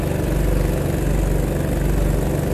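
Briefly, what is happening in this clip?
Toro Dingo compact utility loader's engine running steadily under load while its snowblower attachment throws snow.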